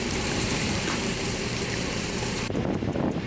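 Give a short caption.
Fishing boat's engine running, with wind buffeting the microphone and churned sea water washing around the stern.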